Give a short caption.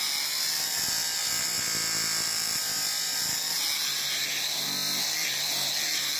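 Compressed air blasting steadily through an air-filter cleaning wand inside a large cylindrical engine air filter, a loud continuous hiss as the dirty filter is blown clean from the inside out.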